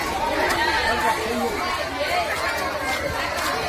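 Many children chattering at once in an overlapping babble of voices, with no single voice standing out.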